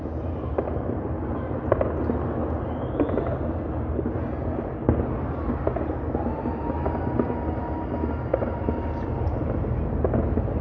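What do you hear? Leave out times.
Fireworks going off all over the city: a continuous crackle of many distant bangs, with scattered louder pops standing out from it.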